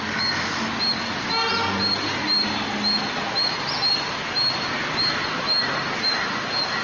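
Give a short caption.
Horn of a diesel locomotive at the head of a departing passenger train.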